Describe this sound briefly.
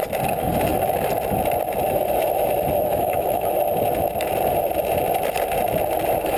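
Mountain bike riding on a rough dirt trail: steady wind rush over a bike-mounted camera's microphone, with the uneven rumble and rattle of knobby tyres rolling over dirt and stones.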